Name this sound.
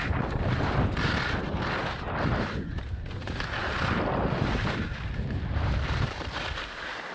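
skis on snow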